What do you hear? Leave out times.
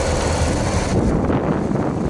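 Duster SUV driving a rough dirt mountain track: the engine runs steadily with its pitch wavering as the speed changes, under a loud rushing of wind noise on the bonnet-mounted camera's microphone.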